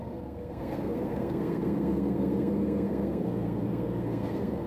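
Mercedes-Benz Citaro city bus engine idling steadily. It grows a little louder for a couple of seconds in the middle, and its low note changes about three and a half seconds in.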